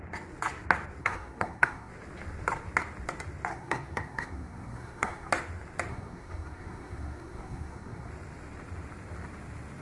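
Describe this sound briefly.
Metal spoon knocking and scraping against a metal pan while stirring thick pirão.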